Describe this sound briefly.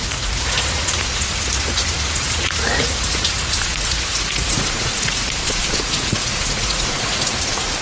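Rain pattering steadily, with many scattered sharper drops ticking through it.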